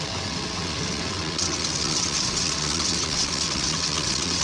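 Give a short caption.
Wire balloon whisk beating a liquid egg mixture in a metal bowl.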